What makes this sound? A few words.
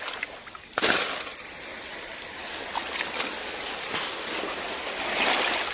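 water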